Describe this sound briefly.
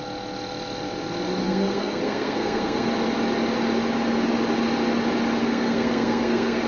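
Dometic CF11 portable compressor fridge/freezer starting up.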